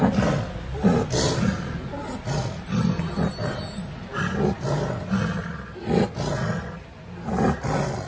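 Tigers growling and roaring in a series of deep, irregular bursts.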